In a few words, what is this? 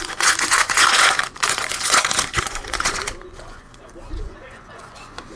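plastic wrapper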